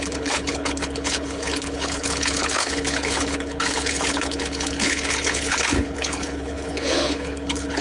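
Aluminium foil crinkling as it is peeled open from a roasted yam, over the steady hum of the van's heater. About five and a half seconds in, a thump as the yam drops onto a metal plate.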